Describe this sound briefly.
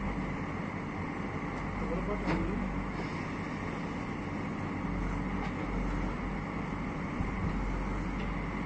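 A JCB 3DX backhoe loader's Kirloskar diesel engine running steadily while the backhoe digs a foundation pit.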